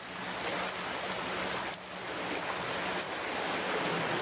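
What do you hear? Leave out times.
Sea surf washing against a rocky shore: a steady rushing noise, broken by a few sudden brief dips.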